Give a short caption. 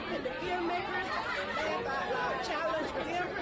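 People talking, several voices overlapping in continuous chatter.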